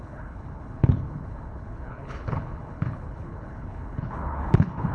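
A football being struck on an artificial-turf pitch: two sharp thuds, about a second in and near the end, with a couple of fainter knocks between.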